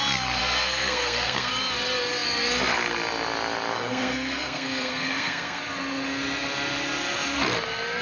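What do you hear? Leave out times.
Radio-controlled helicopter in aerobatic flight: its smoky glow-fuel engine and rotors run hard, and the pitch rises and falls over and over as it manoeuvres and passes by.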